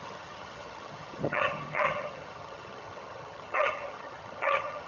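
A dog barking: four short, sharp barks, a quick pair about one and a half seconds in, then two more about a second apart near the end.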